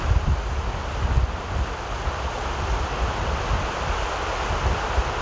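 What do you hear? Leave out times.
Fast mountain river rushing over rocks, a steady wash of water noise, with wind buffeting the microphone in gusts.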